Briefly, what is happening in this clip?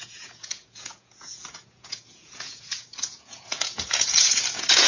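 Trading cards handled with faint clicks and slides.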